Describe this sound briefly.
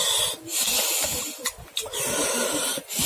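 Close-up eating sounds: a man chewing a raw green chili and mouthfuls of dal rice with short crunches and wet mouth clicks, over hissing, wheezy breaths.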